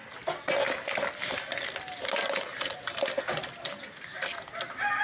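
Sharp cracks and scrapes as climbing perch are scaled and cut against a curved boti blade, with fish handled in a steel bowl. A rooster begins crowing near the end.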